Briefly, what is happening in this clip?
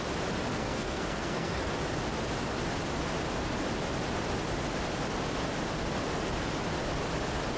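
Steady rush of the Fiellu waterfall pouring down a cliff into a rocky river, unchanging throughout.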